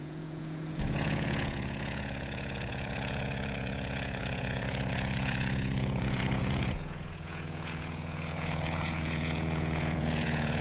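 Biplane's radial piston engine and propeller droning steadily, shifting pitch a couple of times, then falling in pitch near the end.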